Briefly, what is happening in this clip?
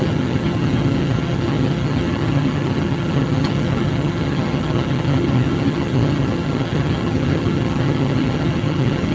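Steady mechanical hum with a constant low tone, unchanging throughout, such as a fan or small appliance motor makes; a couple of faint light clicks now and then.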